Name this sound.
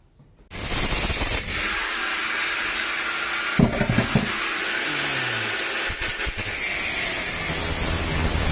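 angle grinder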